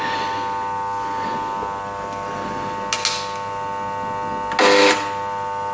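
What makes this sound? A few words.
model train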